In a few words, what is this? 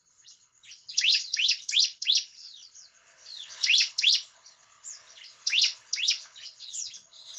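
prinia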